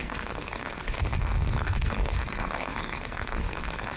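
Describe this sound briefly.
Light rain pattering on an umbrella overhead: a steady hiss of many small drop ticks, with the walker's footsteps as irregular low thumps.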